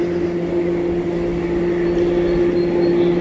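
A steady, low mechanical hum from a distant motor, over the even rush of the river's water.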